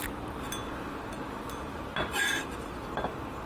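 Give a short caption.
A Zwilling Twin chef's knife slicing garlic cloves on a wooden cutting board.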